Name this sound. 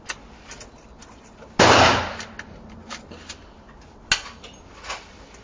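rifle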